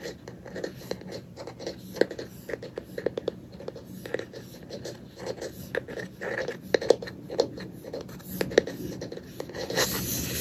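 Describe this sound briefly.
Fingertips and nails tapping and scratching on the engraved wooden back of a bamboo hairbrush: a long run of faint irregular clicks.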